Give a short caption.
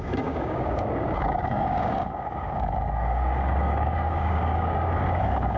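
A 410 sprint car's V8 running low and steady as the car rolls out.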